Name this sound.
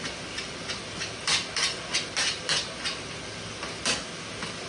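spoon and saucepan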